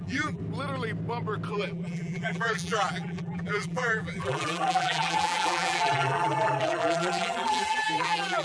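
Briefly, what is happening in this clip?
Nissan S13 drift car engines revving in repeated rising and falling sweeps over a steady engine drone.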